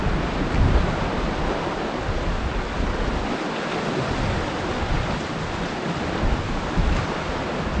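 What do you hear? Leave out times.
Sea swell surging and washing around rocks, with wind buffeting the microphone in uneven low gusts.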